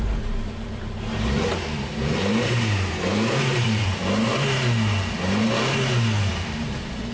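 Subaru Sambar kei truck engine, just started, revved in a series of short throttle blips, about one a second, each one rising and falling in pitch, then settling back to a steady idle near the end.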